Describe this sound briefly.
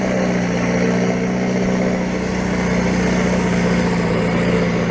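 Land Rover Defender 90 engine running under load off-road, its pitch slowly rising and falling with the throttle.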